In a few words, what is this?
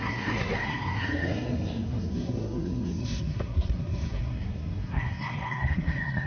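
rooster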